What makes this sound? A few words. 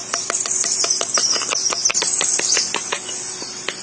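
wood chopping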